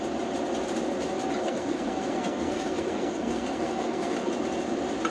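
Ship-to-shore container crane's machinery running steadily, heard in the operator's cab: a steady hum of several tones over a mechanical rush.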